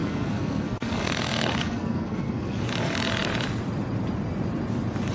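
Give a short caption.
Industrial sewing machines stitching filter-bag fabric: a steady, loud machine hum with repeated short bursts of higher whirring as the machines run in spurts.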